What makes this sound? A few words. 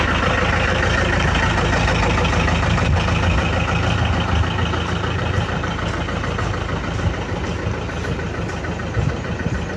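truck engine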